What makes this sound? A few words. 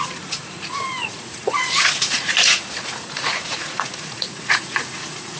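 monkey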